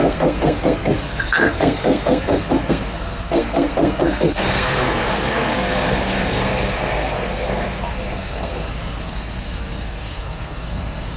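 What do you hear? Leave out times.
Crickets chirp steadily throughout.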